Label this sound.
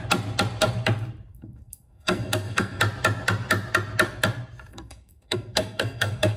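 mallet and chisel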